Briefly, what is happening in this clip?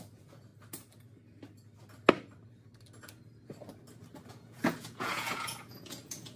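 A wrench working bolts on the tractor's loader mounting frame.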